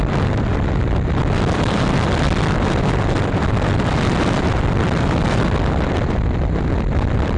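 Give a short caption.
Heavy wind rush on the microphone and engine noise from a Honda NC700X under way.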